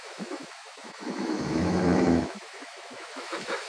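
A sleeping person snoring faintly: one low snore lasting about a second, near the middle.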